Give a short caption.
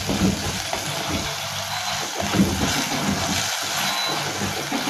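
Drumstick pieces, shallots, tomato and green chillies sizzling steadily in hot oil in a black pan while being stirred and turned with a slotted spatula: the sauté stage of the curry.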